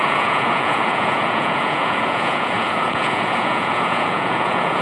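A steady rushing noise with no distinct events, the kind of even outdoor hiss a phone microphone picks up on a street.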